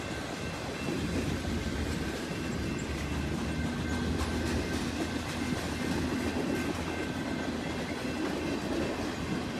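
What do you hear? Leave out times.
Freight train cars (tank cars and bulkhead flatcars) rolling past close by.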